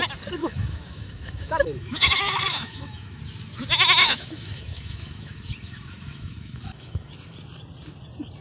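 Goat bleating: two long, wavering bleats, the first about two seconds in and the second about three and a half seconds in, with shorter calls before them.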